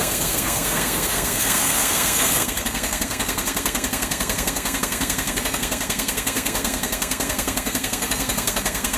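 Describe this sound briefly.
Belt-driven threshing machine at work: a steady, dense mechanical din from the running thresher and its straw blower.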